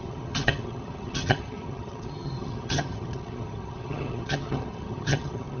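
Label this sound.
kitchen knife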